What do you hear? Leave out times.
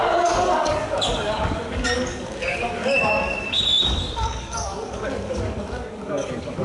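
Futsal players and benches shouting and calling in a large echoing sports hall, over the knocks of the ball being kicked and bounced on the wooden court.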